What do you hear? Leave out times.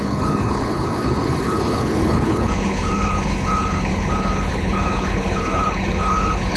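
Tractor diesel engine running steadily, heard from inside the cab.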